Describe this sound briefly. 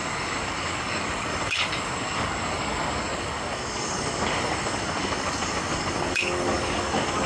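Baseball bat hitting tossed pitches during batting practice.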